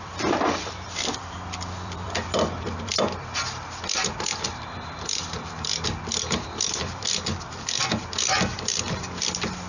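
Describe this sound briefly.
Socket ratchet clicking as the rear brake caliper bolts are undone.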